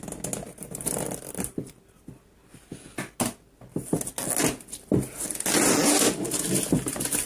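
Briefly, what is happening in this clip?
Clear plastic shrink-wrap being torn and peeled off a cardboard box, a long stretch of crinkling and tearing with scratchy clicks.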